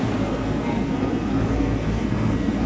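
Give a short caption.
Hyundai dump truck's diesel engine running steadily as the truck backs over soft dirt, with its reversing alarm giving an even series of high beeps.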